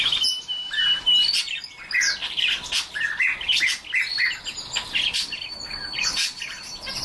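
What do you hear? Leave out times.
Several cage songbirds singing and chirping together. Clear whistled notes are held at a steady pitch, overlapping with quick chirps and calls.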